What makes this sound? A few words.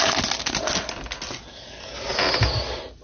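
card pack wrapper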